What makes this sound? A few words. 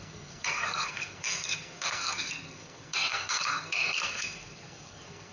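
ladle stirring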